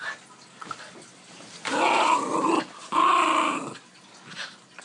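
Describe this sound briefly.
Miniature schnauzer growling in about five short, rough bouts.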